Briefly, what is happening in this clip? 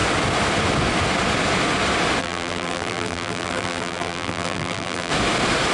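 Water pouring over a lowhead dam and churning in the hydraulic below, a loud steady rushing noise with wind buffeting the microphone.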